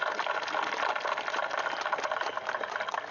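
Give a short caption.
Crowd applauding.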